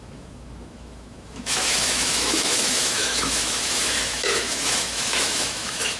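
Thin plastic shopping bags rustling and crinkling as they are pulled open and handled, starting about one and a half seconds in, with one sharper crackle a little past the middle.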